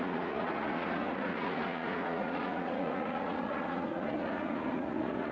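Twin-engine jet fighter, an F-15 Eagle, flying a display pass with both afterburners lit: a steady, loud rush of jet engine noise with no change in pitch.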